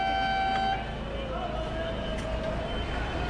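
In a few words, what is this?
vehicle horn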